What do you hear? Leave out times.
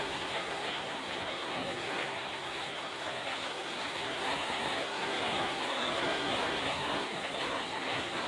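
Heavy rain pouring steadily in a rainstorm.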